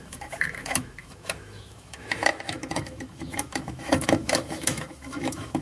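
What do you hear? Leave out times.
Irregular plastic clicks, taps and rattles as a hand works to push a plug or device into a wall-mounted socket, over a low steady hum.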